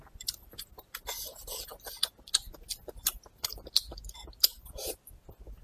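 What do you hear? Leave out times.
Close-miked eating of noodles in broth.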